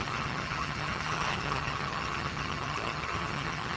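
Ford F-350 pickup's turbo diesel engine idling steadily.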